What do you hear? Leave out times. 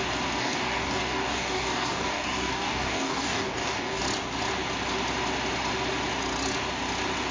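Tracked rice combine harvester's engine running steadily while the machine stands still, an even mechanical drone with no change in speed.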